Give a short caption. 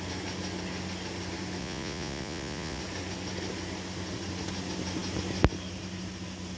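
Steady low mechanical hum.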